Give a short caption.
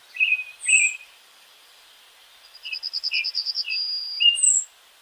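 Birds chirping.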